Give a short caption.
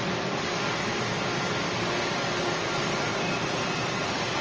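Steady, loud roar of steam power plant machinery and pipework, with a few faint steady whining tones inside the noise.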